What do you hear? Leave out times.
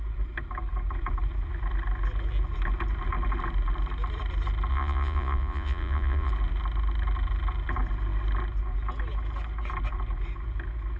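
Steady low rumble of a sportfishing boat at sea, with engine and water noise running under the deck.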